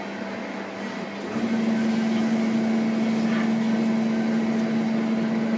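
A steady machine hum at one fixed pitch starts about one and a half seconds in and keeps running evenly.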